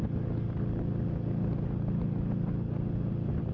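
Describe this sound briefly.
Motorcycle engine running steadily under way, with low wind rumble on the microphone.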